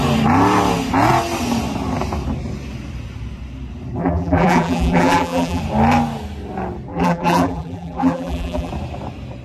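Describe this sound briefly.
Several vehicles drive past one after another, their engines revving in rising and falling sweeps over a steady low rumble.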